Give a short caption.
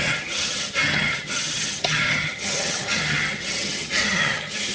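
A man breathing hard and loud with his mouth open, a grunting voiced breath alternating with a rasping one in a steady rhythm, like panting after a fight.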